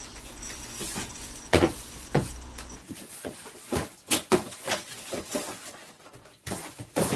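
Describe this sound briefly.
Cardboard shipping box and foam wrapping being handled as a packed armchair is lifted out and the box dragged away.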